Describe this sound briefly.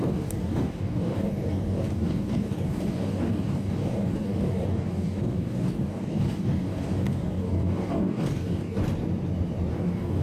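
Vintage electric tram running along street track, heard from the upper deck: a steady rumble of wheels on rails over a low hum.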